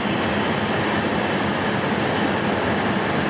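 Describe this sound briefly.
Loud steady rumble of fire apparatus diesel engines running beside a large building fire.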